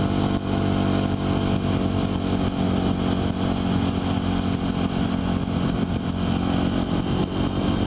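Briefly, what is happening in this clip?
Motorcycle engine running steadily under way, with wind noise.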